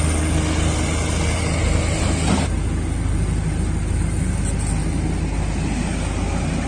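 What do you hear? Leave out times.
Diesel engines of heavy earthmoving machines running steadily: a road roller close by, with a bulldozer and backhoe working beyond.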